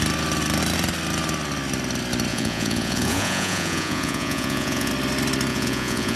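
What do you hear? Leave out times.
Small two-stroke engine of a freshly rebuilt petrol brush cutter running.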